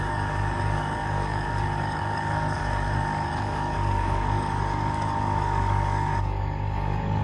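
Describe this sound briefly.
1948 Evinrude Sportsman 1.5 hp two-stroke outboard motor running steadily, pushing the small boat along.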